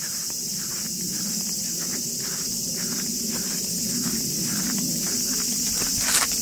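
Steady high-pitched drone of summer cicadas in the trees, with footsteps through grass about twice a second, a couple of them louder near the end.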